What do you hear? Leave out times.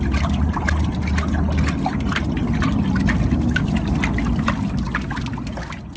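Water splashing and trickling as a small Chihuahua paddles its legs in a shallow paddling pool, with many small splashes and drips.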